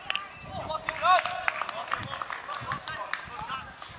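Footballers' distant shouts and calls across the pitch during play, the loudest a raised shout about a second in. A few sharp clicks are scattered among them.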